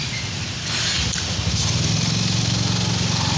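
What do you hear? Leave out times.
Cats lapping water from a ceramic pot, heard as a few soft wet clicks.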